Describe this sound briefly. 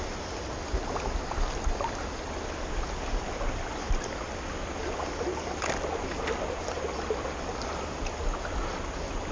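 Clear river water flowing and lapping close by, a steady rush with an irregular low rumble and scattered short bumps and knocks.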